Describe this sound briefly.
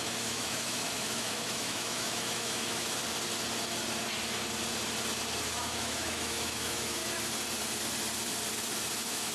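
Steady machine noise of a running Heidelberg SM 74 sheetfed offset printing press: an even hum with a constant airy hiss over it.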